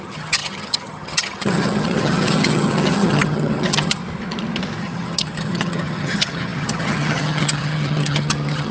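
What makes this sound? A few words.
roller skis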